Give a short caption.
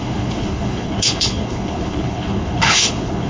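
Several short, light clicks and taps, some in quick pairs, as paintbrushes and small tools are set down on a plastic palette and the desk, over a steady low room hum.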